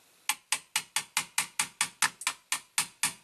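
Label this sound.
hammer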